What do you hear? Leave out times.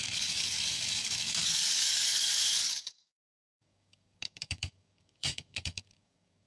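Lego Technic treadmill running, its gears and plastic track links whirring and rattling steadily, the pitch shifting a couple of times as the gearbox levers are worked.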